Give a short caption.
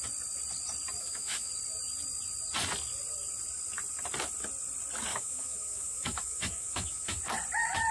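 Scattered light knocks and taps of bamboo slats being handled over a steady high insect drone.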